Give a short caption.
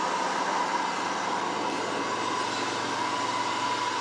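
Stainless-steel circular vibro screen running while sieving powder: a steady mechanical hum with a constant high whine.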